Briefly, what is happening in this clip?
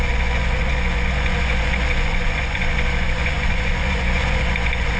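Kolb ultralight aircraft's engine droning steadily in flight, heard from on board.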